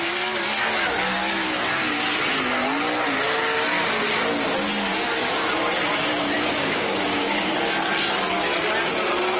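A winged sprint car's V8 engine at racing speed on a dirt oval lap. The engine note rises and falls again and again as the throttle is worked through the corners and down the straights.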